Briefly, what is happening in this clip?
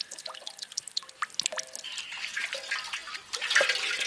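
Water splashing and trickling.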